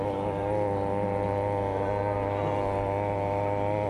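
A man's voice holding one long, low sung note, steady in pitch throughout.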